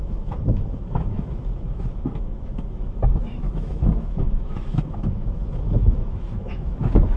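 Steady low rumble inside a car, broken by irregular knocks and thumps every second or so, the loudest near the end.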